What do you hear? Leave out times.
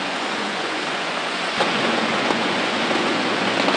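Steady heavy rain falling on pavement and cars.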